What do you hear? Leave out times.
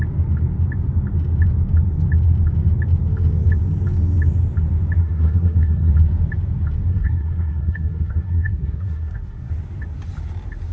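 Steady low rumble of road and tyre noise inside the cabin of a moving Hyundai Palisade.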